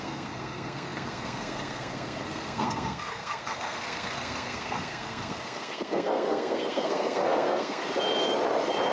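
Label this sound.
reversing alarm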